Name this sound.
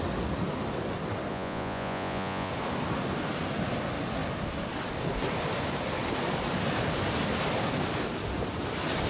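ocean waves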